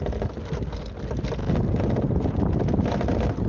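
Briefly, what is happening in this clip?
Voltz EV1 electric scooter riding over cobblestones, with a loud, continuous rattle from its windscreen, which the owner traces to something apparently loose inside the dash panel where the windscreen is mounted.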